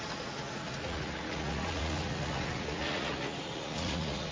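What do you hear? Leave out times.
Film soundtrack: a modified GMC M211 army cargo truck's engine labouring at low revs under a steady rushing hiss of heavy rain.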